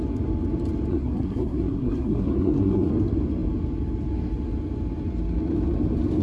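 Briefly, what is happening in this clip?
Steady low rumble in the cabin of a Boeing 737-900 taxiing, its two CFM56-7B turbofans running at taxi power.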